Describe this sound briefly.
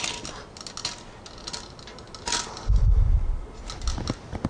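Handling noise of metal bar dispensers being fitted onto an aluminium V-slot rail frame: irregular clicks, knocks and light rattles.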